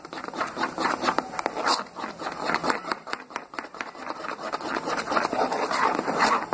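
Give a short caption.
Metal spoon beating thick gram-flour dhokla batter in a steel bowl: rapid, irregular scraping and clinking of spoon on bowl, with wet slapping of the batter.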